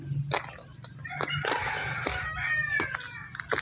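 A rooster crowing: one long call of about two seconds that drops in pitch at its end, among a few sharp taps.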